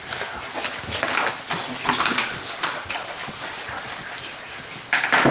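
Sheets of paper rustling and being handled on a table, with soft knocks and scrapes; the loudest rustle comes near the end as a sheet is lifted.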